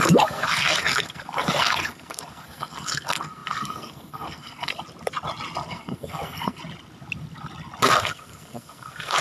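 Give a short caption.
Shallow seawater sloshing and splashing in irregular bursts as someone wades through it, with quieter pauses between the steps.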